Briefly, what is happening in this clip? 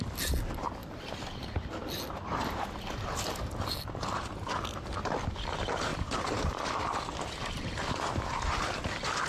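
Daiwa Saltist 10000 spinning reel being cranked hard, its gears whirring and clicking continuously as line is wound in against a hooked striped bass.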